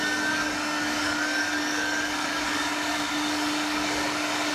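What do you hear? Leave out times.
Six-spindle CNC wood router running, its spindles whining over a dense hiss of cutting and machine noise.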